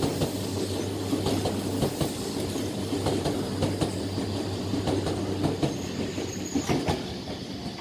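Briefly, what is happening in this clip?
Tokyu 2020 series electric train pulling out of the station, its motors giving a rising whine as it picks up speed.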